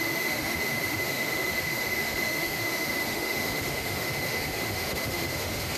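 Steady aircraft engine noise: an even hiss with a constant high-pitched whine running through it, cutting off suddenly near the end.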